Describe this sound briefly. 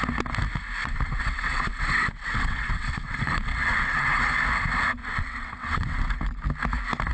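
Snowboard sliding over snow, heard through a camera mounted on the board.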